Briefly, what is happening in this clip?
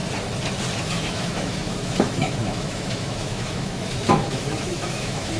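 Steak searing on a teppanyaki iron griddle: a steady frying sizzle, with a few sharp clicks of a metal spatula against the hot plate as the meat is turned.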